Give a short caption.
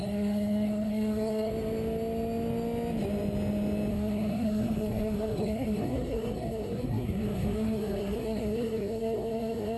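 Renault Clio Cup race car's four-cylinder engine at high revs, heard from inside the stripped cabin. The note climbs slowly and drops in steps at upshifts.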